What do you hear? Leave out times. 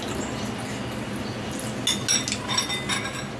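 Metal fork and spoon clinking and scraping against a ceramic soup bowl.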